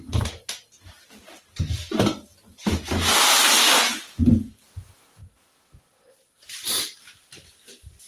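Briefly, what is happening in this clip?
Laundry being pushed into and handled in the drum of a front-loading washing machine.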